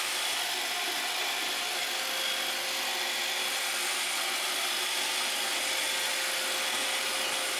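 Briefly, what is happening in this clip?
iRobot Roomba 560 robot vacuum running on a tile floor: the steady whir of its vacuum motor and spinning brushes, with a constant high whine.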